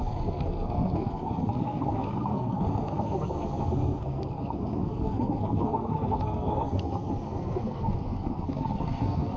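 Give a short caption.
Underwater sound during a scuba dive: a dense, steady rumble and gurgle of water and bubbles.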